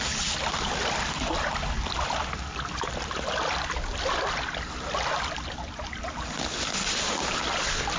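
Small waves lapping and washing against a pebble shore, an uneven splashing and trickling that swells again near the end.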